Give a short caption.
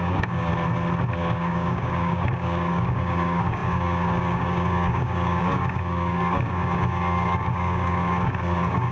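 Racing powerboat's engines running hard at a steady, unbroken note as the boat runs at racing speed through rough water, with the hiss of spray and water rushing past the hull.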